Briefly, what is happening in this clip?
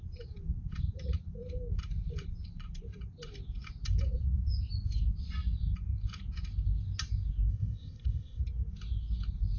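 Small birds chirping and twittering, with many light, irregular metal clicks from bicycle spokes being handled while a hub-motor wheel is laced, over a steady low rumble.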